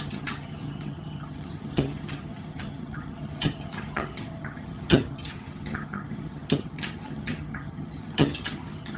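Hydraulic motorcycle lift being raised by its foot pump: a clunk with each pedal stroke, five in all, about every one and a half seconds, with fainter ticks in between as the lift climbs under the motorcycle's weight.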